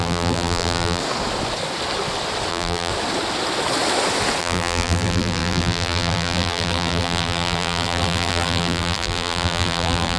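Wind buffeting the microphone over the steady rush of water along a sailboat's hull, sailing in a 15–20 knot breeze. The low buffeting eases for a moment about a second in.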